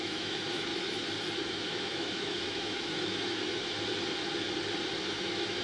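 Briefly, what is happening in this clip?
Steady rushing roar of the Marmore Falls' white-water cascade.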